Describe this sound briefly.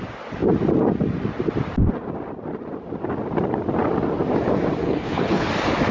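Wind buffeting the microphone in irregular gusts, with the wash of surf breaking on a sandy beach underneath.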